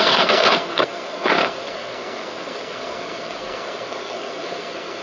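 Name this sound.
teletype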